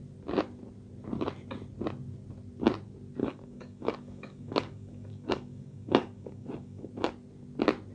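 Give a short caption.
Close-up chewing of crunchy edible clay.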